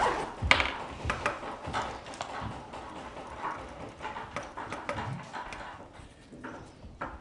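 Pencils scratching on paper and small irregular knocks against wooden school desks, growing fainter toward the end.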